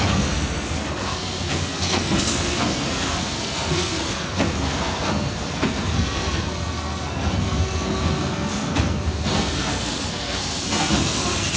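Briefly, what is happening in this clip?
Injection moulding machines running on a cup production line.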